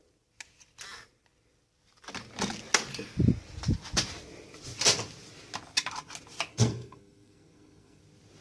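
Clicks and knocks of a hotel room door being unlocked with a key card and opened, and of the card being slotted into the room's wall card holder, with a few heavy thumps among them.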